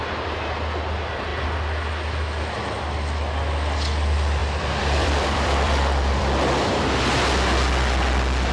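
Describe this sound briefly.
Lockheed C-130 Hercules's four turboprop engines and propellers running loud as the plane lands and rolls out.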